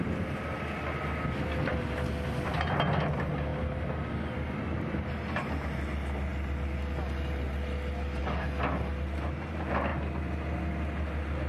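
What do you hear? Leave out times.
Excavator's diesel engine running steadily, with a few short knocks of rock and metal at irregular moments.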